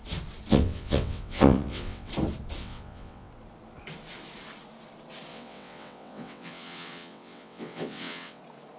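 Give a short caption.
A long-handled tool scraping and raking old bedding across a wooden chicken-coop floor in quick repeated strokes.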